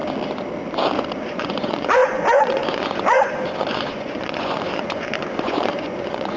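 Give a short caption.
Groenendael Belgian Shepherd dogs barking.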